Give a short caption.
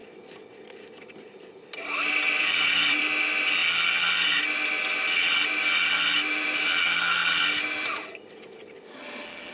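Bowl gouge cutting the inside of a dry maple bowl blank on a wood lathe: a hissing, scraping shaving noise in three long passes. Between the passes only the lathe's faint running hum is left.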